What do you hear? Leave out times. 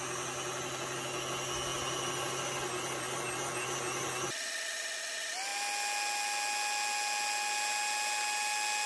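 A few light clicks and knocks.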